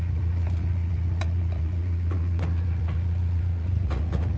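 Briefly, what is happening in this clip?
Swaraj 855 tractor's diesel engine running steadily at low speed, a deep even drone with a few light rattles and clicks.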